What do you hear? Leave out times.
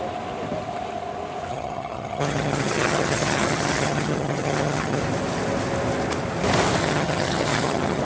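Boat at sea: a steady motor hum over rushing water.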